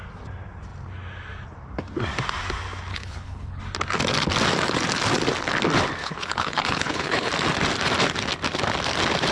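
Stiff plastic feed bag rustling and crinkling as it is handled, densest and loudest from about three and a half seconds in.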